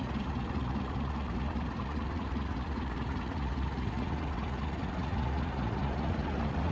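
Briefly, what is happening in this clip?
1935 Fiat Balilla Spyder's small four-cylinder engine idling steadily.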